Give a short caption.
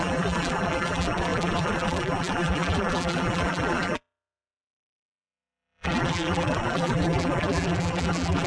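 Flash-flood waterfall pouring down a canyon cliff.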